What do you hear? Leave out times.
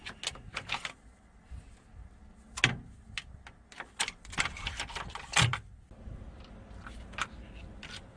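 Metal hand tools clinking, knocking and scraping on a bus battery's negative terminal clamp as the cable is loosened and taken off, so the battery won't drain while the bus stands idle.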